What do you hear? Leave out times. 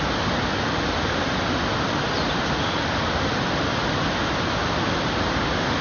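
Distant waterfall: a steady, even rush of falling water.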